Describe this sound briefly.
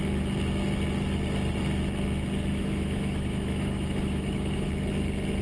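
Small Sevtec light hovercraft underway on open water, its engine and ducted thrust fan running at a steady cruising pitch: a loud, even drone with a strong low hum that does not change.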